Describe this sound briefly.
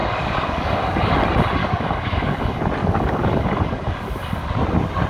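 Boeing 747's four jet engines on landing approach, a steady rumble with a faint high whine, mixed with cars passing close by on the road and wind buffeting the microphone.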